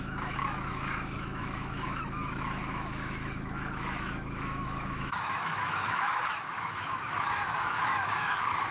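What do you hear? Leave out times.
A large flock of demoiselle cranes calling together: a dense, continuous chorus of many overlapping calls.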